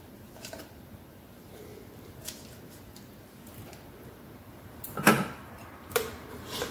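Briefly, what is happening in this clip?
Scattered clicks and knocks from a metal spoon and a plastic tub being handled as cream is scooped out.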